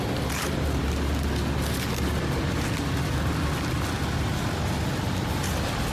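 Steady low rumble of outdoor background noise, with a few faint, light ticks scattered through it.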